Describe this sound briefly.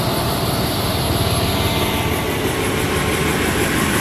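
Liugong motor grader's diesel engine running steadily at working speed.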